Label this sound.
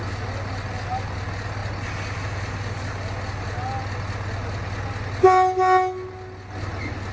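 diesel locomotive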